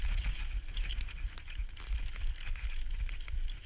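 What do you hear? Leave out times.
Mountain bike riding fast down a rough trail, heard from a camera on the bike: the tyres, chain and frame rattle and tick over mud and stones under a constant low rumble of wind on the microphone.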